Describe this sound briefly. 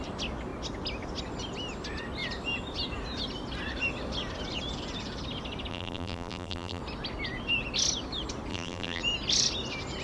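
A chorus of many small birds chirping and trilling, their calls overlapping throughout, over steady low background noise.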